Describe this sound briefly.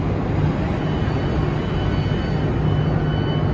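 Steady hum and rumble of a large railway station's train shed beside a standing train.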